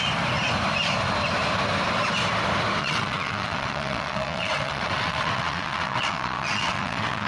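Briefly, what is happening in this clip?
Birds calling outdoors.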